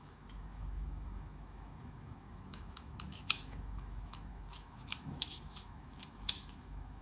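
Sharp plastic clicks of a multi-colour ballpoint pen's slider buttons being pushed down and snapped back, a dozen or so irregular clicks starting about two and a half seconds in.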